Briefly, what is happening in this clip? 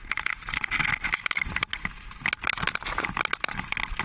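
Mountain bike rattling and clattering down a rough dirt trail: tyres on dirt and stones, with many quick knocks as the bike bounces over the ground.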